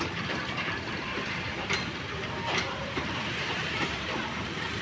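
Railway tank wagons rolling slowly past during shunting: a steady rumble with a few sharp clicks from the wheels.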